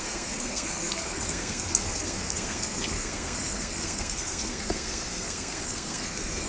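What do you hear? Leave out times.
Rain falling steadily on a garden, pattering on leaves, on a plant pot brimming with water and on puddled paving stones.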